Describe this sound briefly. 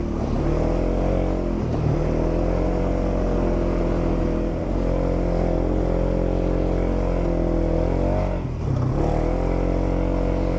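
2021 Polaris 570's single-cylinder engine running under way at mostly steady revs.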